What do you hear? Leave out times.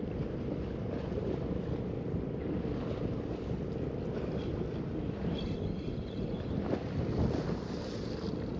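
Steady seaside background noise at the water's edge: a low rumble with a faint even hum, broken now and then by light clicks and rustles.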